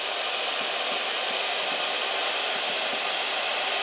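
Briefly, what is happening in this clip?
Fuji ground firework fountain spraying sparks with a steady rushing hiss that grows gradually louder as the fountain builds up in height.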